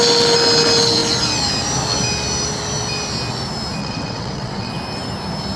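Electric RC plane's brushless motor and propeller running at full throttle on takeoff: a steady high whine that fades as the plane climbs away. Faint evenly spaced beeps sound through the middle.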